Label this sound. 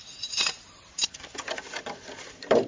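machete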